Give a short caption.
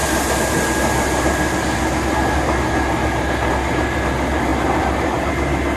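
Sotetsu 7000 series electric train running on the line, heard from inside the car.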